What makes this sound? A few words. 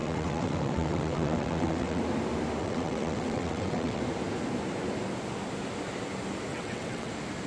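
air conditioning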